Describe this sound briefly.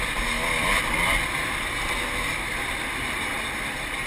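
Enduro dirt bike engine revving up and down while being ridden, its pitch rising and falling again and again, heard from the rider's helmet-mounted camera.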